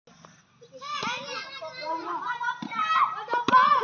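After about a second of near quiet, several boys' voices call and shout over one another during an outdoor volleyball game. A sharp smack near the end fits a hand hitting the volleyball.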